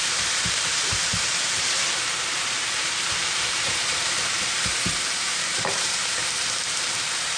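Shaved beef and onions sizzling on a hot electric griddle, a steady hiss, with a few dull knocks of plastic and wooden spatulas chopping and scraping on the griddle surface in the first second or so and again about halfway through. The sound cuts off suddenly at the very end.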